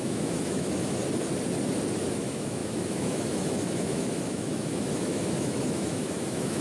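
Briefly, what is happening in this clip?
Steady rushing water noise, even throughout, with no single event standing out.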